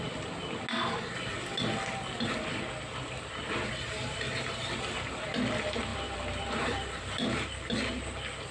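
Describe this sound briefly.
Stir-fry of sliced luffa, long beans and tofu sizzling in a wok as it cooks through.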